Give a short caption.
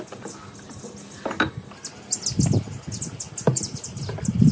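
Steel pipe clamps knocked and clattered as they are laid down and shifted on a wooden workbench: a series of irregular knocks of metal pipe and clamp heads on wood.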